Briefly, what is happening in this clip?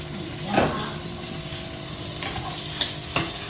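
Ham frying in oil in a pan on a gas hob.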